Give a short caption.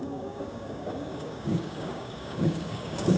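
Narrow-gauge railway carriages rolling along the track, their wheels clicking over the rail joints in a regular rhythm.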